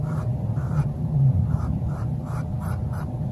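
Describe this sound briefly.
Small paintbrush stroking paint onto a canvas.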